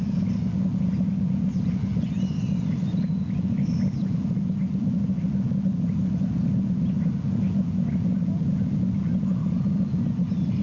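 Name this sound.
rumble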